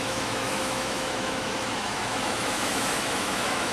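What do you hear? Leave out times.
Street traffic and truck engines running: diesel work trucks running while cars drive past.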